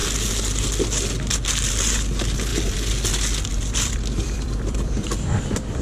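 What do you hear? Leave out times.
Plastic tortilla packets crinkling and a cardboard tray rustling as the trays are handled and lifted.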